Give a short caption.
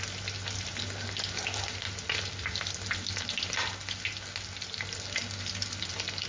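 Breaded tuna and cauliflower balls shallow-frying in hot sunflower oil in a steel pan, sizzling and crackling steadily with frequent sharp little pops, over a low steady hum.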